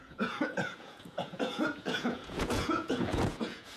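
A person coughing and making short strained vocal sounds during a scuffle, with heavy thuds near three seconds and three and a half seconds in.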